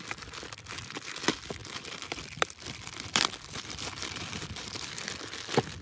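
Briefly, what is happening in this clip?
Packaging being torn open and crinkled by hand during a toy model unboxing, an irregular rustle with scattered small clicks and knocks.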